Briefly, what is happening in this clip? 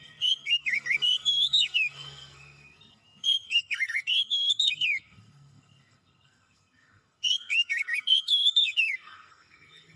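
Oriental magpie-robin singing in loud phrases of rapid whistled notes and slurred glides, about seven phrases with softer twittering between them.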